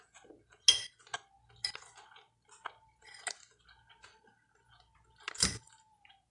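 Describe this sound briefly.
Close-up eating sounds: chewing fried sausage and cucumber, with many short sharp clicks and a fork clinking on a glass plate.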